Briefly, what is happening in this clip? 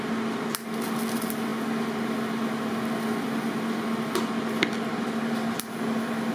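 TIG welding arc on aluminium, buzzing steadily with a few brief dips.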